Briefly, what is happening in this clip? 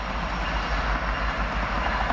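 A passenger train of office cars rolling slowly past behind a diesel locomotive: a steady rumble of wheels on rail and engine noise, with faint high-pitched tones over it.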